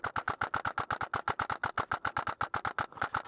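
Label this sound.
airsoft gun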